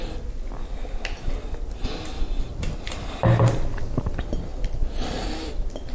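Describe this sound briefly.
Close-miked chewing and mouth smacking of soft shrimp and lobster ravioli in tomato sauce, with many small wet clicks and smacks.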